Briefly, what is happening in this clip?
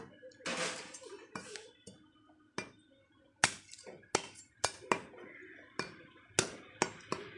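A butcher's cleaver chopping rabbit meat and bone on a wooden chopping block.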